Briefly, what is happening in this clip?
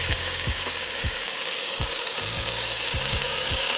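Beef short ribs searing in hot avocado oil in an enameled cast-iron pot.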